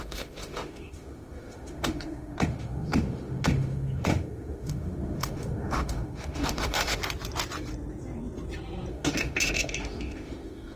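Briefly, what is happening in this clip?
Knife cutting through a raw whole chicken on a wooden chopping block: a scatter of sharp cracks and clicks as the blade goes through bone and joints.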